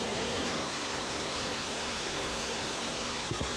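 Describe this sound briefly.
Steady rush of a large waterfall in a Japanese garden, water pouring over a wide stone ledge.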